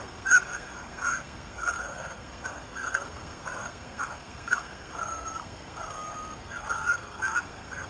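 A pack of beagles baying, many short calls overlapping in quick, irregular succession with a few longer held notes: hounds giving tongue as they run a rabbit's scent.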